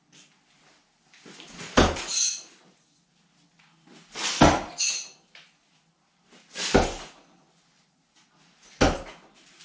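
Thrown knives hitting a target of wooden log rounds, four sharp thuds about two and a half seconds apart. The first two hits are followed by a brief metallic ring.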